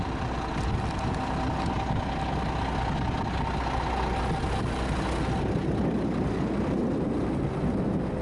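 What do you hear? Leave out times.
Sisu slurry truck's Mack engine running steadily.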